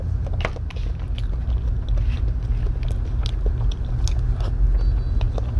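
Close-miked eating of soft cream-filled cake: wet mouth smacks and chewing, with a few light clicks of a spoon, over a steady low rumble.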